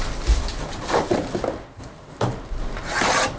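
Trading card packs being handled on a table: a few sharp taps and knocks as they are picked up and set down, with a brief rustle about three seconds in.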